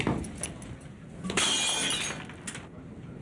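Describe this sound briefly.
Glass smashing: a few small knocks.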